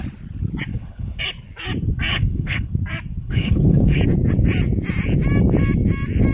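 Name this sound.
duck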